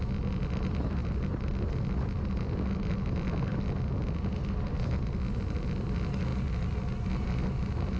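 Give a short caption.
Loud, steady wind rush buffeting the microphone of a camera moving at road speed, a dense low rumble without a clear engine note.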